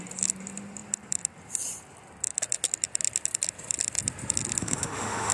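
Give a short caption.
Bicycle riding along the pavement: the bike's parts and the camera mount rattle, with steady wind on the microphone.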